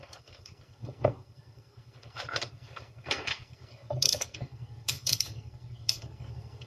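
Irregular light clicks and rattles of multimeter test probes and leads being handled on a workbench, some in quick clusters, over a low steady hum.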